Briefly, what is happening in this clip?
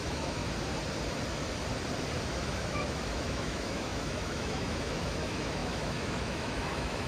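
Savica waterfall's two cascades, dropping about 78 m into their pool, making a steady rush of falling water.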